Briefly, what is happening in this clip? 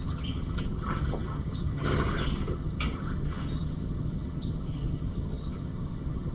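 Insects chirring steadily at a high pitch.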